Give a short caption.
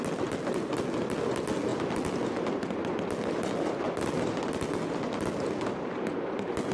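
Fireworks display: a dense, unbroken barrage of aerial shell bursts.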